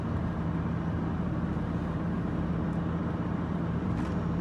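Steady road and engine noise of a car cruising at highway speed, heard from inside the cabin, with a constant low hum underneath.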